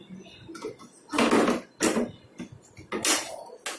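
Plastic knocks, clicks and scrapes as the filter of a Geek Ikuku A2 air purifier is pushed and seated into its plastic housing by hand: several sharp knocks at uneven intervals, the loudest about three seconds in, with soft rubbing between.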